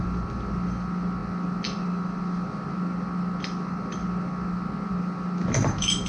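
Metal clinks and taps from tightening a threaded air-hose fitting: a few faint ticks, then a louder cluster of clinks about five and a half seconds in, over a steady low hum.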